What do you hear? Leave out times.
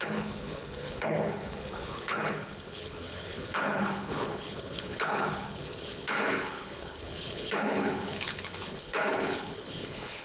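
Sledgehammer blows on a steel tooth plate fitted to an excavator bucket's cutting edge.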